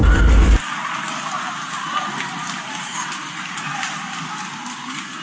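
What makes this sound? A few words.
street ambience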